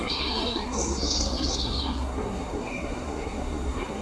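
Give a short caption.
Small birds chirping and singing in short, scattered phrases over a faint steady background noise.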